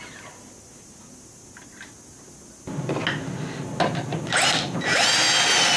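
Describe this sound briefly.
Cordless drill boring quarter-inch dowel holes into wood through a metal doweling jig.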